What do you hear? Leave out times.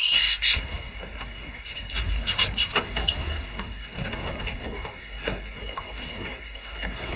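Domestic canaries flitting about, with wing flutters and small taps and scuffs among the perches and feeders.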